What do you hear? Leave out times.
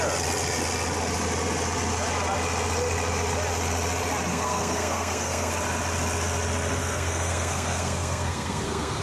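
Antique tractor engine working steadily under load at low speed, pulling a weight truck in a tractor pull.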